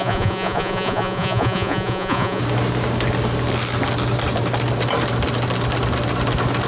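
Bee smoker's bellows being pumped to puff smoke over the hive: soft puffs with scattered clicks and taps, and one sharp click about five seconds in, over a steady low hum.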